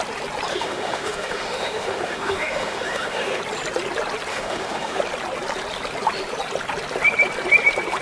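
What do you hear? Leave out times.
A bird singing four short phrases, each a quick run of a few chirping notes, some slurred upward, over a steady background hiss.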